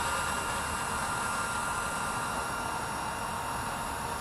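Blade 230S V2 electric RC helicopter in flight: a steady high whine from its motor and rotors over an even hiss.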